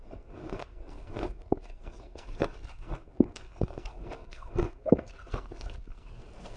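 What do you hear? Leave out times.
Close-miked crunching and chewing of mouthfuls of powdery frozen frost ice, a dense run of sharp crunches and crackles from bite after bite.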